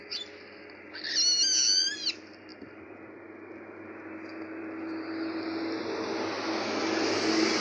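A baboon gives a shrill, wavering squeal about a second in, lasting about a second. Then a vehicle passes on the road, its sound swelling to a peak near the end and fading.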